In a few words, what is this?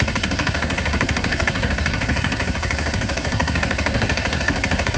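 tractor engine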